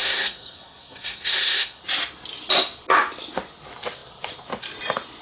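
Aerosol brake cleaner sprayed onto a caliper carrier's slide pin: a half-second hiss at the start and two shorter hisses about one and a half and two seconds in. Then sharp clicks and light knocks as the metal carrier and pin are handled and wiped with a rag.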